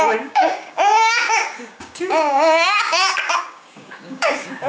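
Baby laughing out loud in about four bursts, each a quick run of ha-ha pulses, with short pauses between.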